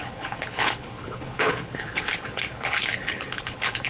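A small cardboard mystery pin box and its packaging being opened by hand: an irregular run of short clicks, scrapes and crinkles, with one sharper snap a little under one and a half seconds in.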